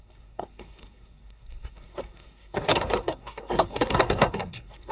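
A run of loud metal clunks and rattles, from about three seconds in to nearly five, as the loosened front strut and suspension parts are handled and shifted in the wheel well. A few light clicks come before it.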